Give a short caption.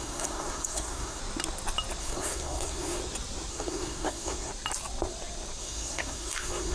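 Close-up chewing and biting of mouthfuls of rice with stir-fried bamboo shoots, pickled greens and cured pork, with scattered light clicks of chopsticks against a bowl.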